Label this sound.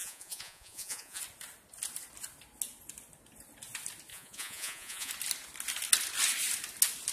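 plastic wrapping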